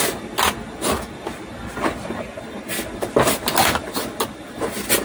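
Sharp clicks and knocks of a graphics card being picked up and handled on a workbench: one loud click about half a second in, then two knocks close together past the middle, with fainter taps between.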